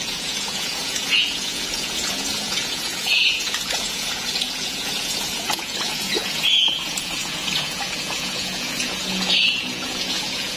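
Steady rush and splash of running water. A short, high bird chirp cuts through it four times, a couple of seconds apart.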